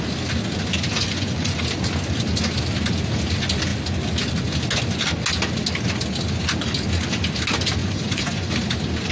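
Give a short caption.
Car tyres rolling over gravel: a steady low rumble under continual crackling and sharp stone pops.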